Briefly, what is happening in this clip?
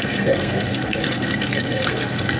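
Aquarium water bubbling and trickling steadily from a stream of air bubbles and the filter, with many small crackles.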